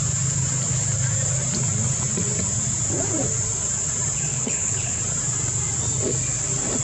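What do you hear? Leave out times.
Insects droning steadily at one high pitch, with a low hum underneath.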